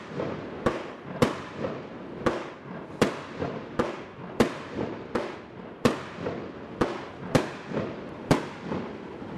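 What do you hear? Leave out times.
Gemstone Fireworks Eclipse, a 32-shot firework cake with 20/30 mm tubes, firing shot after shot at a steady pace.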